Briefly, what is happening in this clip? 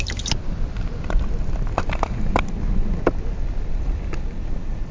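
Wind rumbling on the microphone on open ice.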